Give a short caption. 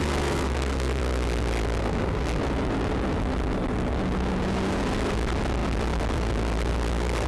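Legends race car's Yamaha motorcycle four-cylinder engine running hard at racing speed, heard loud from inside the cockpit. Its pitch rises and falls with the throttle through the turns, and other cars' engines are mixed in.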